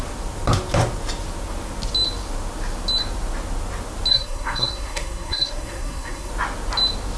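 A pot set down on an induction cooktop's glass top with two quick knocks, then the cooktop beeping: about six short, high beeps, one for each press of its touch controls.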